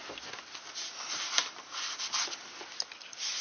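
Cloth rubbing over cardboard to wipe away excess glue that has spread past the glue strip: faint, irregular swishing strokes, clearest about halfway through.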